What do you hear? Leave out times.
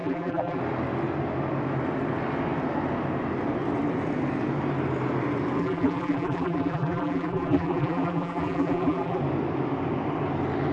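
Race car engines running, a loud steady drone with no break.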